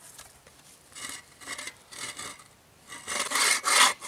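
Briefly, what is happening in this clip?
Hand saw cutting through a small log.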